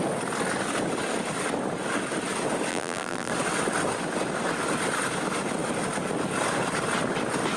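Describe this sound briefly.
Diesel locomotive working hard at the head of the train, heard from an open carriage window, mixed with wind rush and the running noise of the coaches on the track. A thin high whine sits above the steady engine noise.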